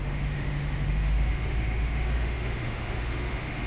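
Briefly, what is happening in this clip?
Ursus C-360 tractor's four-cylinder diesel engine running steadily under load while pushing snow, heard from inside the cab.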